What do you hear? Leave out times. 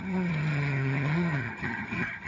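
Open-wheel race car's engine, heard from its onboard camera, running at high revs.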